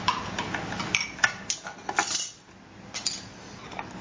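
A dinner plate and utensils being handled: a scattered series of light clinks and knocks, with a brief scrape a little over two seconds in.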